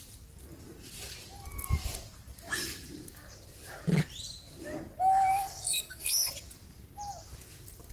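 Long-tailed macaques making scattered short squeaks and soft calls. There is a knock about three and a half seconds in, then a longer call and two sharp high chirps in quick succession, the loudest sounds.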